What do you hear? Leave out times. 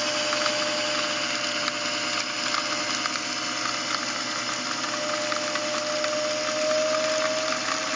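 Electric motor of a vintage sewing machine running at steady speed, winding a bobbin, with a constant whine.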